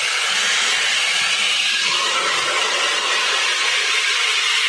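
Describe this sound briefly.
Handheld hair dryer with a concentrator nozzle blowing steadily, a loud rush of air that swells and eases a little as it is moved over the hair during a brush blow-dry.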